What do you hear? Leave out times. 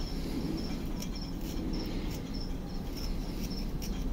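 Carving knife whittling a block of wood: faint scraping cuts and small clicks as the blade takes off shavings.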